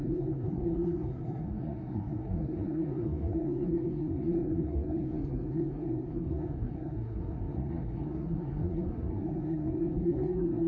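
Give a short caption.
Steady jet engine and airflow rush heard inside the cabin of an Airbus A321neo airliner, with a constant droning tone that holds level. A couple of faint clicks stand out briefly.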